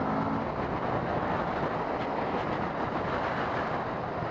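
Kawasaki Vulcan S's 650cc twin-cylinder engine pulling under acceleration. Its steady note fades in the first second into an even rush of wind and road noise at speed.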